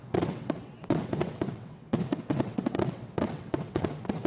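Aerial fireworks shells bursting overhead in rapid volleys of sharp bangs, several at a time, in groups about once a second. The bangs stop near the end.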